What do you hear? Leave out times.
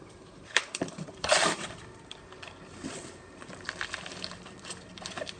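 Potting moss rustling and crackling as it is handled around an orchid division's roots in a small plastic pot.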